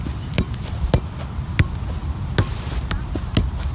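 Soccer ball being juggled: sharp thuds of the ball striking foot and knee, about seven touches at an uneven pace of roughly one every half second to a second.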